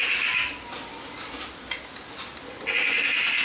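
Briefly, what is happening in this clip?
Eurasian magpie giving its harsh, rapid rattling chatter in two bursts.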